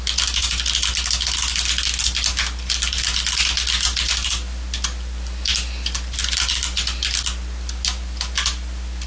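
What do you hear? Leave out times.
Typing on a computer keyboard: irregular bursts of keystrokes separated by short pauses, as lines of code are entered.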